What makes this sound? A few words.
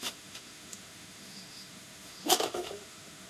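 knocks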